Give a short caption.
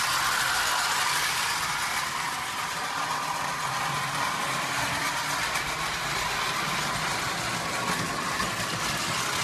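Marx plastic windup toy train running on tinplate track: the clockwork spring motor whirring and the wheels clattering along the rails, growing louder and fading as it circles the loop.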